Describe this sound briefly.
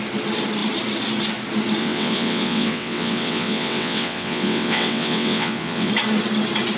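CNC steel wire straightening and cutting machine running: a steady hum from the straightening and feed drive.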